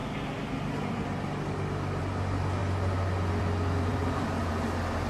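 Diesel multiple-unit train pulling slowly into a station, its engine giving a steady low drone that grows slightly louder as it approaches.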